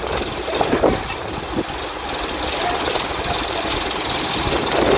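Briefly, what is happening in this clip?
Diesel engine of an Escorts mobile crane running, a steady low rumble with a few louder surges.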